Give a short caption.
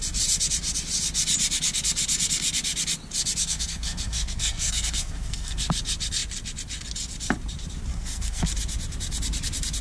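Rapid back-and-forth rubbing strokes on the leather of a knife sheath, as in sanding or burnishing it by hand. The strokes come in long stretches.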